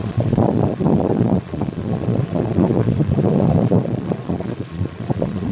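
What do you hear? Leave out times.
Wind buffeting a camcorder microphone: a loud, uneven rumble that rises and falls in gusts.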